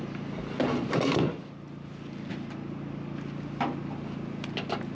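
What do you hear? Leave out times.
Scattered knocks and clicks of gutter pieces being handled and fitted.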